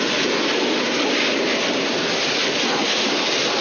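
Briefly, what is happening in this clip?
John Deere 7810 tractor's six-cylinder diesel engine running steadily.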